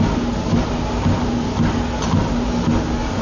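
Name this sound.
exercise machine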